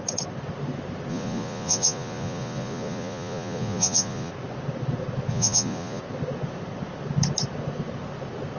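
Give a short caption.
Computer mouse button clicks, faint: about nine short clicks at uneven intervals, most heard as a quick double tick of the button being pressed and released.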